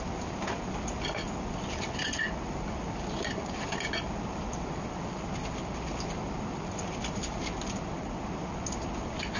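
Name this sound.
knife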